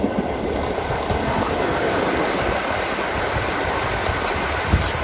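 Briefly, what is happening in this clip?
O gauge model coal train, a Class 37 diesel hauling loaded MGR hoppers, running past on garden track.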